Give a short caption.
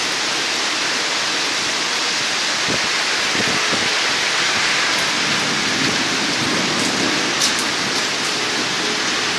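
Heavy thunderstorm rain falling steadily, an even hiss with a few sharp ticks of drops striking close by.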